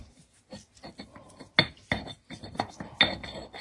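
Granite pestle grinding and scraping garlic around the inside of a black granite mortar, with irregular clinks and knocks of stone on stone; the sharpest strikes come about two seconds in and again past three seconds. The garlic is being worked up the sides to season the new mortar.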